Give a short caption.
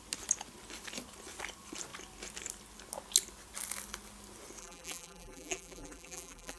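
Close-miked eating: biting into a McChicken sandwich, a breaded chicken patty in a soft sesame bun, and chewing, with small wet mouth clicks.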